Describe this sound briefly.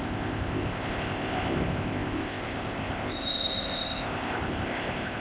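Freight train of flat wagons loaded with steel coils rolling past: a steady rumble of wheels on the rails.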